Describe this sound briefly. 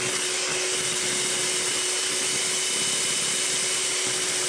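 Electric hand mixer whipping cream in a plastic jug: a steady motor hum with a steady whine, running at an even speed throughout.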